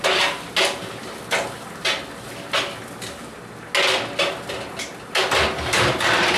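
Metal kitchen tongs clinking and scraping on a metal baking sheet as roasting fingerling potatoes are rolled around on it, a run of sharp knocks about half a second apart. There is a louder scrape about three and a half seconds in and a cluster of knocks near the end.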